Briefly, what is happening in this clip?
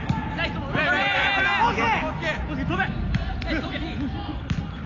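Footballers shouting and calling to each other across the pitch during play, with a few sharp thuds of the ball being kicked.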